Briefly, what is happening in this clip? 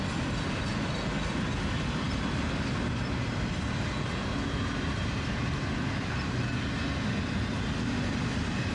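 Freight train of autorack and tank cars rolling past at steady speed: a steady low rolling noise of steel wheels on the rails.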